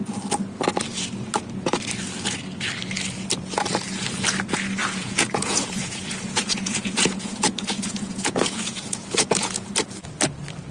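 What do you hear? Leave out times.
Foam-bead slime being worked by hand.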